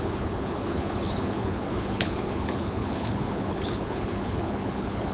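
A steady low hum with an even background hiss, broken by a few faint sharp clicks, the clearest about two seconds in, and two brief faint high chirps.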